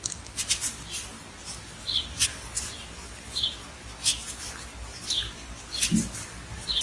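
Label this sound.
crochet hook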